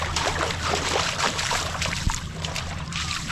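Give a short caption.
Water sloshing and splashing in many short bursts over a steady low motor hum.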